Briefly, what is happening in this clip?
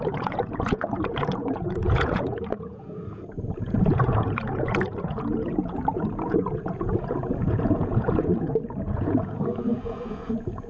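Scuba diver's regulator underwater: long stretches of bubbly, gurgling exhaust, broken by a few quieter gaps.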